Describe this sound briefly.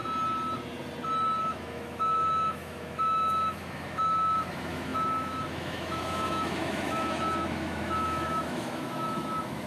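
Cat 330 GC excavator's diesel engine and hydraulics working under load, the engine note rising and falling as it digs and swings.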